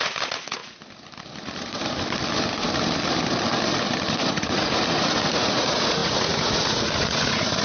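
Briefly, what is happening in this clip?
Dominator Rib-It Frog consumer ground fountain firework burning.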